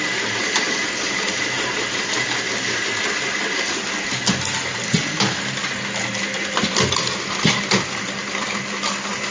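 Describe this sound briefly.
Desktop bottle filling, capping and labeling line running: a steady motor and conveyor hum with a few thin steady tones.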